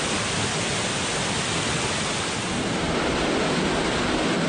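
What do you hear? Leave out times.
Waterfall pouring into a rocky plunge pool, a steady rushing of water.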